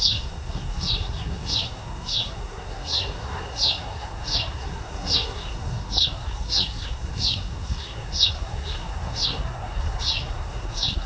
approaching thunderstorm ... mics through pre-amp in SASS ... background noise ... traffic ... bird calls ... wood pigeon ... house sparrow ... tree sparrow ... house martin ... starling ... collared dove ... swift ...
Malton, UK, 27 July 2018, 19:40